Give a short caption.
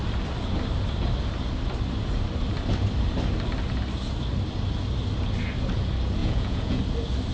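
Steady running noise heard from inside a Japanese National Railways-era KiHa 20 diesel railcar under way: the low drone of its underfloor diesel engine and the rumble of the wheels on the track, holding even throughout.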